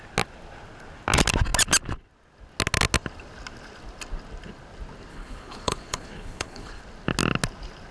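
Choppy shallow salt water slapping and splashing against a waterproof action-camera housing held at the surface, with sharp knocks scattered through and a louder burst about one and a half seconds in. A hooked summer flounder splashes at the surface as it is brought in.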